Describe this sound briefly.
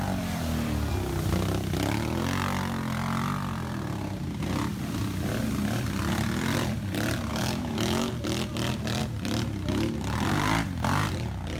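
ATV engines revving and easing off in repeated surges as quad bikes churn through deep mud and water, the pitch rising and falling with the throttle.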